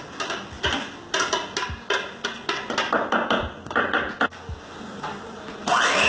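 Irregular clicks and knocks of a spoon against a blender jar and bowl as carrot cake batter is scraped out. About six seconds in, an electric hand mixer switches on and runs steadily.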